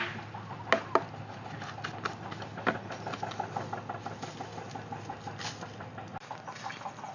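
A few sharp knocks of wood as firewood and a board are dropped and handled at a campfire. Under them runs a fast, even puttering like a small distant motor, and a low hum that cuts off suddenly near the end.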